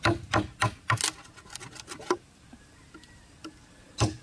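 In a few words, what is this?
tool strikes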